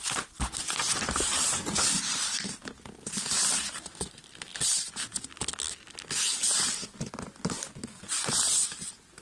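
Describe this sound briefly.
A sheet of A5 copy paper being folded and creased by hand: irregular rustling and crinkling, with short sharp swipes as fingers press the folds flat.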